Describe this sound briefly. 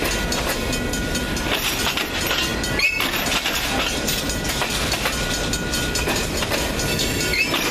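Freight train cars, bulkhead flatcars and boxcars, rolling past close by with a steady rumble and the clatter of wheels over rail joints.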